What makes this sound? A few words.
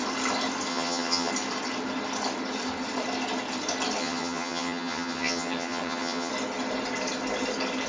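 pouring water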